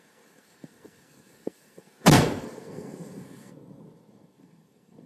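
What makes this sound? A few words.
cannon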